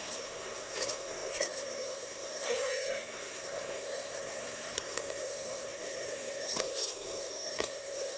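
Off-road 4x4's engine running at changing revs, heard from inside the cab, with sharp knocks and rattles as the vehicle bumps over rough dirt track. The sound cuts off suddenly near the end.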